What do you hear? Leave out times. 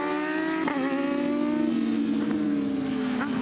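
Racing motorcycles, a sport bike and a supermoto among them, passing one after another through a turn. Their engine notes overlap, the pitch falling as they slow into the corner and rising again as they accelerate out.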